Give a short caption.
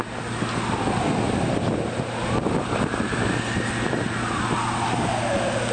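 Emergency vehicle siren wailing.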